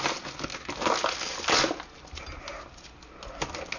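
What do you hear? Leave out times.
Yellow padded mailing envelope being torn open and pulled apart by hand, its paper crinkling and crumpling in irregular bursts.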